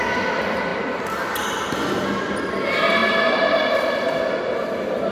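Badminton play in a reverberant sports hall: a couple of sharp hits, racket on shuttlecock or shoes on the court floor, over a steady hall background.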